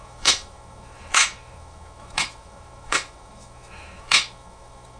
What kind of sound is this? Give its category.
Sound effects > Human sounds and actions